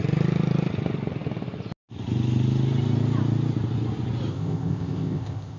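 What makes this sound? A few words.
motorcycle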